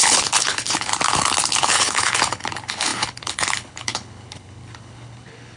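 Foil wrapper of a Topps baseball card pack being torn open and crinkled by hand, a dense crackle that stops about four seconds in.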